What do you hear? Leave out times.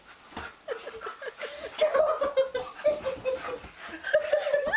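A Rottweiler tussling with a man on a sofa: short pitched vocal sounds amid the scuffling.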